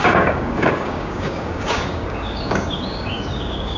lisbon, goethe institut - garden, construction work
recorded in the garden of goethe institut, workers fixing a roof. various sounds of construction works in this part of the city
Lisbon, Portugal, 30 June 2010